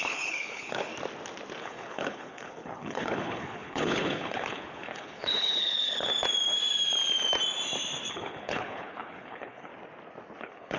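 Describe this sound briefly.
New Year's Eve fireworks and firecrackers going off in a steady scatter of bangs and cracks.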